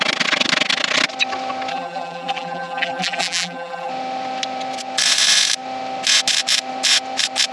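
Wire-feed MIG welder laying short tack welds on thin sheet metal. A crackling burst about a second long comes at the start, then a string of short crackling bursts, the longest a little past the middle. A steady faint hum runs underneath.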